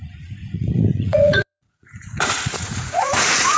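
A pole-mounted dodos chisel jabbed into the base of an oil palm frond: a rising rush of rustling, swishing noise that peaks about three and a half seconds in, after a brief dropout in the sound about one and a half seconds in.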